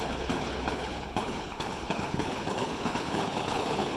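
Many firecrackers going off in a dense, continuous crackle of rapid, irregular bangs.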